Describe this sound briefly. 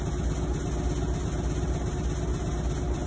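Whirlpool WTW5010LW top-loading washing machine running mid-cycle: a steady low rumble with a constant hum over it. The owner calls it terribly loud, like a freight train, while Whirlpool's technician says that is just how it is.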